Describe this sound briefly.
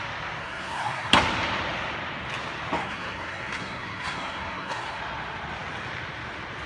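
Ice hockey play on a rink: skate blades scraping on the ice and sharp knocks of puck and sticks against the boards.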